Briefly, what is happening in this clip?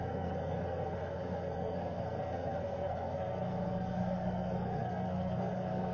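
Outboard engines of several small inflatable motorboats running past together in convoy, a few engine tones at once that shift in pitch.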